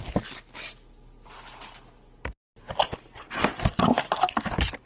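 Sealed trading card box being torn open by hand: plastic wrap crinkling and tearing, with cardboard scraping. Irregular crackles and snaps, busiest in the second half.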